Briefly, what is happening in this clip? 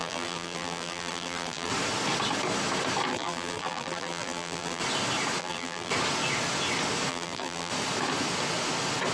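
Scattered clinks, taps and short scrapes of hand tools on rusty sheet metal.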